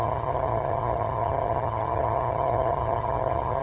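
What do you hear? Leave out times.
Steady hum of an idling truck, heard inside the cab, made of several held tones that do not change.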